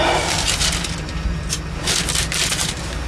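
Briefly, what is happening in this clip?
Intermittent rustling and clicking in several short bursts, over a steady low electrical hum.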